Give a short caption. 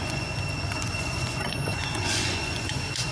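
Outdoor background sound: a steady low rumble under a thin, steady high whine.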